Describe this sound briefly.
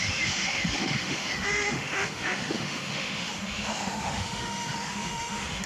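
Wild birds calling by a lake: many overlapping high chirps and calls.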